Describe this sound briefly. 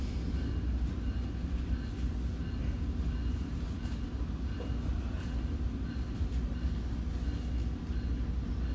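Commuter train running between stations, heard from inside a passenger car: a steady low rumble of wheels on rail.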